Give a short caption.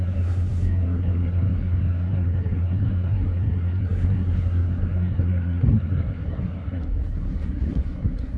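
Steady low rumble of a car, with no other distinct sound standing out.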